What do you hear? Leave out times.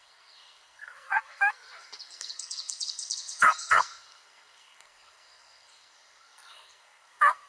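Wild turkey gobbler gobbling loudly several times.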